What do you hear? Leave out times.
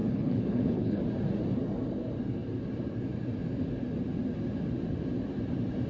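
Heritage steam train's coaches running along the rails, heard from an open coach window: a steady rumble with a low hum.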